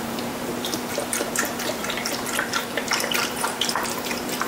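Vegetable broth poured from a carton into a stainless steel pot of jackfruit pieces: a faint, uneven trickling and splashing that starts about a second in.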